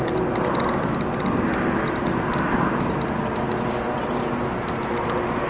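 Light, irregular ticking of a spinning reel as a hooked fish is reeled in, over a steady background hiss.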